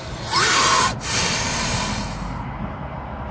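A phone being handled close to its microphone: a short rustle about half a second in, then softer rubbing.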